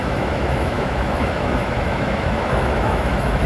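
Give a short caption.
Alex regional train running along the track, heard from inside its rear end: a steady rolling rumble of wheels on rails.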